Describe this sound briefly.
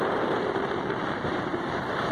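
Wind buffeting a camera microphone on a moving vehicle: a loud, steady, ragged rushing noise with no distinct engine note.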